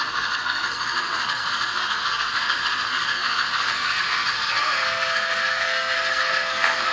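Sound decoder of a Bachmann HO geared steam logging locomotive playing its steady hissing, rattling running sound through the model's small speaker. About four and a half seconds in, a two-note steam whistle starts and is held to the end.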